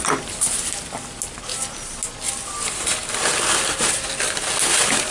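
Light handling noises on a wooden workbench: a few small clicks and taps as parts are set down, then rustling as a gloved hand searches through shop rags and picks up a small tube of glue.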